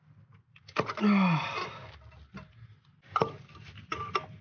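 Sharp clicks and knocks of hands and tools working a stuck part on an engine top. About a second in comes a short, loud vocal sound that falls in pitch.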